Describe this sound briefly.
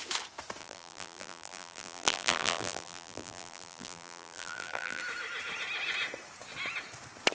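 Horse hooves clip-clopping in an uneven series of sharp knocks.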